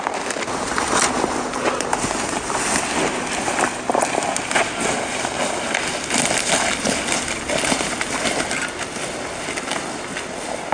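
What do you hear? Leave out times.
Footsteps crunching through snow and dry grass, with crackling and rustling.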